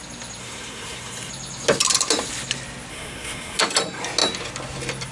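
Socket ratchet wrench clicking in two short quick runs as a rusted mower-deck spindle bolt is worked, with one sharp metallic crack about three and a half seconds in.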